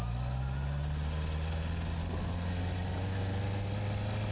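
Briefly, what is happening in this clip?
Honda CB650R's inline-four engine running while under way.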